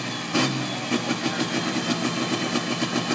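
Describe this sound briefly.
The diesel engine of a Valtra pulling tractor idles with a fast, pulsing beat through its open exhaust stack and is revved in short bursts now and then, each blip sending up heavy smoke.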